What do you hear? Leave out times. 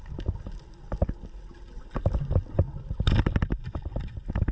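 Muffled underwater sound through a diver's camera housing.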